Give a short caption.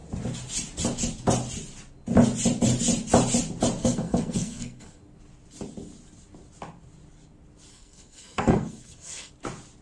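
Long, thin wooden rolling pin (oklava) rolling and knocking against a floured table as yufka dough is rolled out thin.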